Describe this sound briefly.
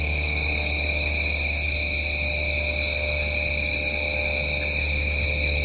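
Dusk insect chorus: steady high-pitched trilling with short chirps repeating above it, over a low steady hum.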